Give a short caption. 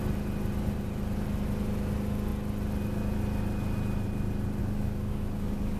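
Small helicopter's engine and rotor running steadily, heard from inside the cabin as a loud, even drone with a fast beat from the rotor.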